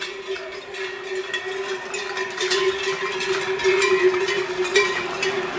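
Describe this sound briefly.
Cowbells on the steers running with the bulls ring steadily as the herd runs down the street, over many sharp clicks and clatters.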